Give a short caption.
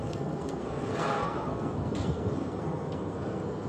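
Steady commercial-kitchen noise.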